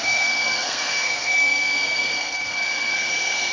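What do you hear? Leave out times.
Handheld hairdryer blowing steadily.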